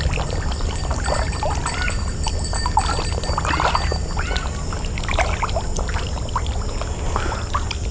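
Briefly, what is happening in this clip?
Pangasius catfish splashing and churning the water surface as they feed on floating pellets.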